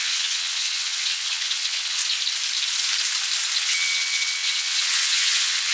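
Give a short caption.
Battered duck pieces deep-frying in hot oil in a wok.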